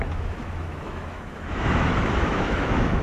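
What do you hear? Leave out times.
Wind buffeting the microphone with a steady low rumble, and waves washing against a rocky seawall.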